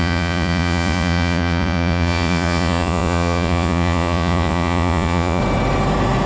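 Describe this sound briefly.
ASV RT-40 compact track loader running hard, heard from the operator's seat.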